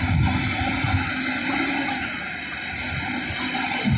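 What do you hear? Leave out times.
Volvo EC350DL excavator at work, its diesel engine running under a rushing, scraping noise as the bucket digs into a crushed-stone stockpile.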